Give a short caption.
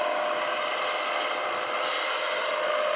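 Scale-model CH-46 Sea Knight helicopter with a model turbine engine running, a steady high turbine whine over rotor noise while it hovers low.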